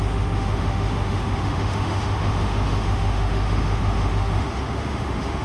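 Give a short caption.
Class 43 HST power car's MTU diesel engine running with a steady low drone.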